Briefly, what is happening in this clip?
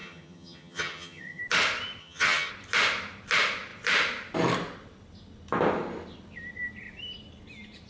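Knife chopping fresh strawberries on a cutting board.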